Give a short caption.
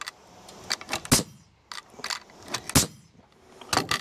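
Pneumatic nail gun driving nails into the wooden roof framing: a string of sharp shots at uneven spacing, a few of them much louder than the rest.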